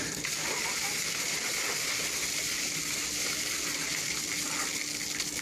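Ice water pouring from a bucket, gushing over a seated man and splashing onto the wet deck. Underneath runs a steady background hiss with a faint low hum.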